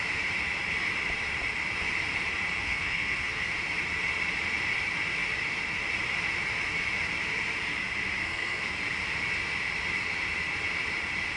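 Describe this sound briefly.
Steady noise inside the driver's cab of a VIRM double-deck electric train: an even rushing hiss with a bright high band, unchanging throughout.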